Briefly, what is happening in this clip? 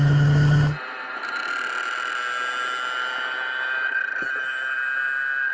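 Go-kart engine heard from on board, running hard with its pitch falling and rising as the kart slows for corners and speeds up again.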